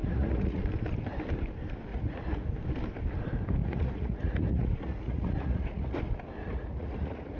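Wind buffeting the microphone of a mountain bike moving fast down a dirt singletrack, over the rumble of the tyres on the trail and sharp rattles and clicks from the bike over bumps.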